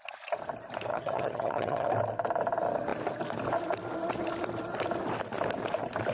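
Water sloshing and splashing around a kayak, with small knocks, starting up about half a second in and going on steadily.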